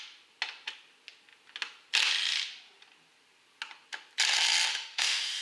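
Cordless power driver with a 10mm socket spinning out the ignition coil hold-down bolts in short bursts: one brief run a little over one and a half seconds in, then two longer runs near the end. Sharp clicks of the socket seating on the bolts come in between.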